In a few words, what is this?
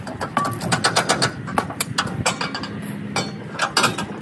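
knocks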